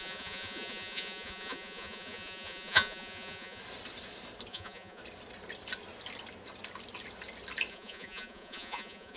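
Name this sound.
whisk in pot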